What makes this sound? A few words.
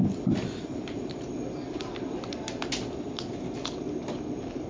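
chewing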